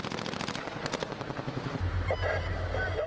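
Rapid automatic gunfire, one long fast burst of shots lasting about three seconds, joined about halfway through by a deep rumble.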